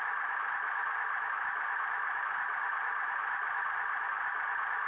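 HO-scale EAD railcar model's sound decoder playing a Poyaud diesel engine sound from the ESU library, idling steadily through the model's small speaker, which gives a thin, midrange-heavy drone.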